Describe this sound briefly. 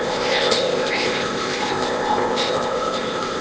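Motorized curtains closing.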